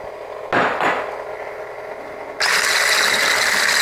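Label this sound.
hand blender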